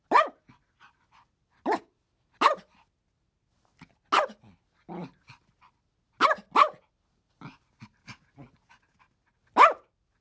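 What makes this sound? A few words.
dog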